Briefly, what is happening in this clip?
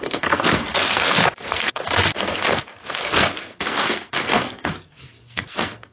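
Packing handling sounds: fabric organizer bags and a cosmetic pouch unfolded, zipped and set down on a wooden floor, with rustling, scraping and many soft thuds and clicks.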